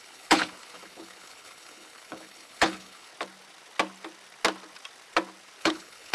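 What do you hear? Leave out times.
Water splashing steadily from a hose into a pond.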